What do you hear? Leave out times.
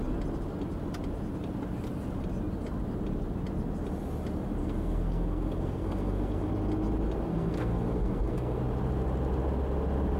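Diesel car engine and road noise heard from inside the cabin while driving on a town road: a steady, loud low drone.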